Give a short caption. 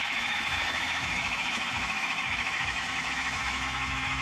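N scale steam locomotive and passenger cars running up a helix.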